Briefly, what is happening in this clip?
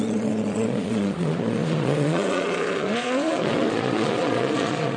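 Race car engines in the pit lane, running steadily at low revs.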